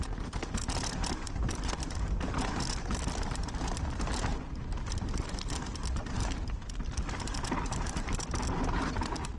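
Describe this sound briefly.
Mountain bike descending a dirt trail at speed: tyres rolling over dirt, stones and dry leaves, with the bike rattling and knocking over bumps and wind rushing over a chest-mounted action camera.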